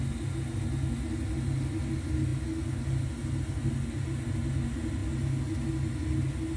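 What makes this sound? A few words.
rumble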